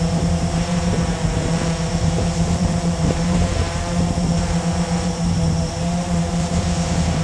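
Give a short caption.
Blade 350QX quadcopter's four brushless motors and propellers buzzing steadily in flight, recorded by the camera on board.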